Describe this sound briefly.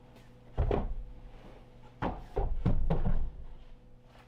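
Irregular wooden knocks and thumps as a slatted wooden crate is handled and set down on wood, over a faint steady hum.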